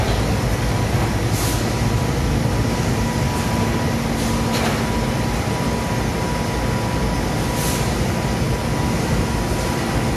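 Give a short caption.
Automatic glove-washing line running: its conveyor and machinery make a steady mechanical hum. A few brief sharp noises cut through it.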